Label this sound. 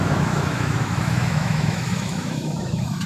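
vehicle engine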